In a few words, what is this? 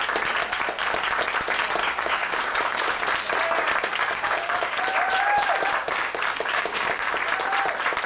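audience applause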